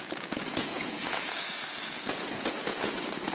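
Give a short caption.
Large aerial fireworks display: a dense, unbroken barrage of overlapping shell bursts and bangs, many at once, with no pause.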